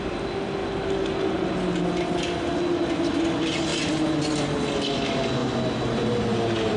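Trolleybuses on a city street under overhead wires: a steady electric-drive whine that slowly falls in pitch, over general traffic noise, with a few light clicks.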